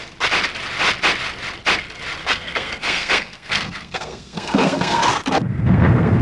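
Battle sound: an irregular run of sharp gunshots, then a heavier blast with a low rumble about four and a half seconds in.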